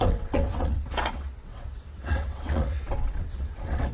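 Cast steel exhaust manifold being worked out of an engine bay by hand, clunking and scraping against the surrounding metal parts in a series of knocks, a few with a brief metallic ring.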